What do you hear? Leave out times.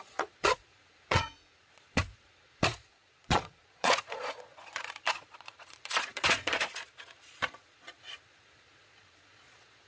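Bamboo being hand-sawn in quick, even rasping strokes, in two spells with a pause between.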